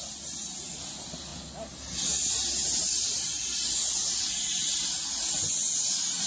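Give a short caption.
A small narrow-gauge steam locomotive hissing steam steadily.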